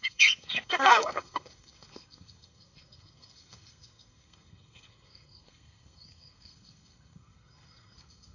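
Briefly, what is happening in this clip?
Chickens calling: a young chicken peeping in short, high, repeated chirps.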